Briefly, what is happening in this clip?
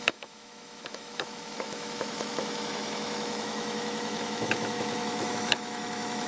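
Singer 201 Centennial sewing machine running at a steady speed with a few sharp clicks.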